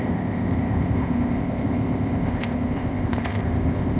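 Steady mechanical hum with a constant low tone, with two faint clicks a little past the middle.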